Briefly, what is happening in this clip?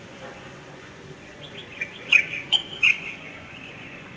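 Small birds chirping in a tree.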